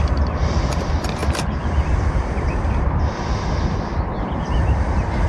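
Outdoor ambience: a steady low rumble, and a high hiss that swells and fades about every two seconds, with a few sharp clicks about a second in.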